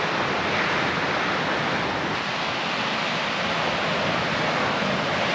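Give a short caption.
Steady rush of ocean surf, starting suddenly a moment in and holding even throughout.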